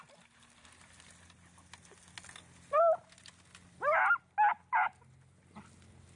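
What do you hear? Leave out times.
Beagles baying while running a rabbit.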